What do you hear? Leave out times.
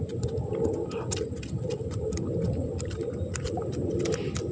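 Irregular clicking and ticking from live shrimp flicking about in a mesh keep net at the water's edge, over a steady low rumble.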